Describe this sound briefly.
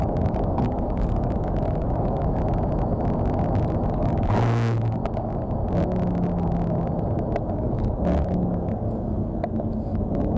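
Inside the cabin of a Mercedes-Benz C63 AMG at high speed.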